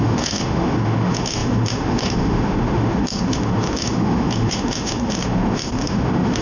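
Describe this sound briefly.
MoYu RS3M 2020 3x3 speedcube turned rapidly by hand: quick runs of faint plastic clicks and clacks as the layers turn, broken by short pauses between move sequences.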